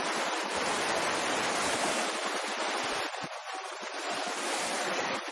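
Small surf breaking and washing up a sandy beach, a steady rushing hiss, with wind rumbling on the camcorder microphone. The low rumble drops away about halfway through.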